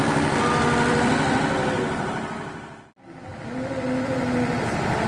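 A diesel generator set's engine running steadily. The sound fades out and back in about three seconds in.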